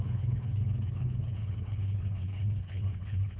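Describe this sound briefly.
Straight-piped 6.0 L Powerstroke turbo-diesel V8 in a 2003 Ford F-350, started from cold.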